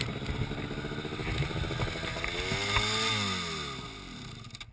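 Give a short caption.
KTM 300 two-stroke dirt bike engine revving up and down over a rough trail, with frequent knocks and clatter from the bike.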